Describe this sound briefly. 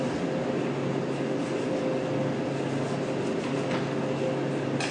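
A steady machine hum fills the first part.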